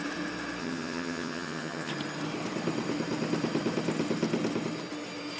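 The stepper motors of a core-XY 3D printer whirr as they drive the print head in a high-speed, high-acceleration print run at 600 mm/s and 35,000 mm/s². Over a steady hum, the motor sound pulses rapidly in the middle, about eight times a second, then settles again.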